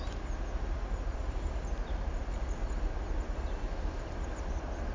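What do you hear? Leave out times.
Passenger train wheels rolling away on the track, fading slightly.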